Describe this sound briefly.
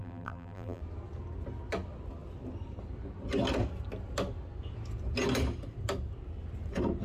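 Metal clunks and knocks of a steel bench vise being worked to press a ball bearing into a hole in a PVC plate: a dozen or so sharp knocks, uneven in spacing.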